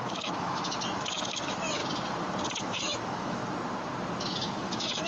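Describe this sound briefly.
Domestic cat chattering at birds it is watching through a window: many short runs of quick, twittering chirps and clicks with brief pauses between them. This is the excited hunting chatter of a cat that sees prey out of reach.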